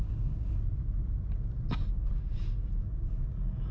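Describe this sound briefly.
Steady low rumble of a manual Honda Brio's engine and tyres, heard inside the cabin while it drives slowly in gear.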